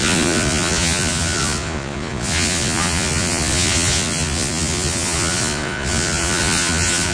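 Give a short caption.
Doosan DB130CX CNC horizontal boring mill running: a steady high whine comes and goes in stretches.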